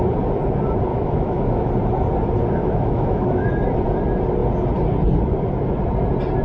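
Steady low rumble of an intercity train running, heard from inside the passenger car, with a single low thump about five seconds in.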